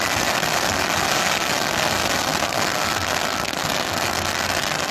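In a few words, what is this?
firecrackers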